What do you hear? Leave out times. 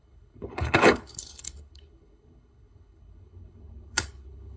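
A small metal hand tool and a pen are handled.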